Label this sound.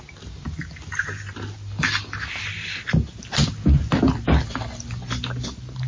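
chewing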